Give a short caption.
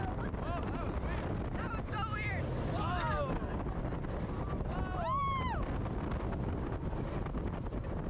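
Riding an RMC hybrid roller coaster: a steady rush of wind over the microphone and the train running on its track, with riders letting out several long rising-and-falling screams.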